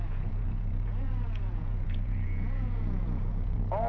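A loud, steady low hum with faint sweeping tones over it.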